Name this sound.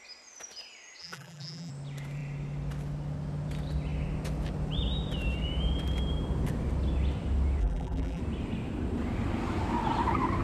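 rumble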